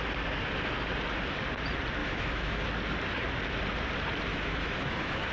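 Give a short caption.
A 1/24-scale RC crawler working over rocky ground: a steady hiss with a few small clicks and ticks scattered through it.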